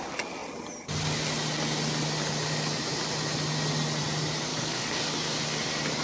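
A swarm of ivy bees buzzing: a steady low hum with a hiss over it, coming in suddenly about a second in after a quieter stretch with two light clicks.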